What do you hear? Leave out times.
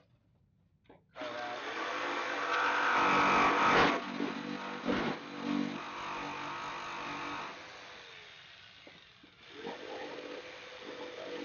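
Corded jigsaw cutting through a pine board.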